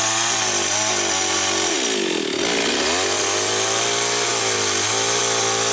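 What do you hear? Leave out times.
Two-stroke chainsaw cutting into a wooden block, its engine pitch wavering up and down as the chain bites and the throttle is worked.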